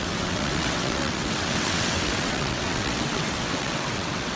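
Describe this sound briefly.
Heavy surf breaking and churning over a rocky shore in rough seas.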